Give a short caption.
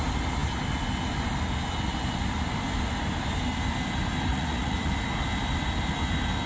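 English Electric Lightning's twin Rolls-Royce Avon turbojets running down, a whine falling slowly in pitch over a steady rumble, typical of the engines spooling down after shutdown.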